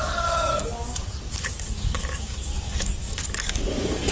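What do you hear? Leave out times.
A wet long-tailed shrike fluttering and shaking its feathers after a bath.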